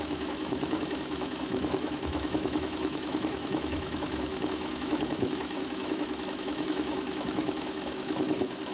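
Sewing machine running steadily at speed, its needle stitching through a hooped towel as it is guided by hand in free-motion embroidery, filling in a small area of the design.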